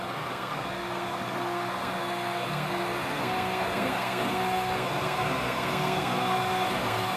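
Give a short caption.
Creality Falcon 2 laser engraver running a cut in foam sheet.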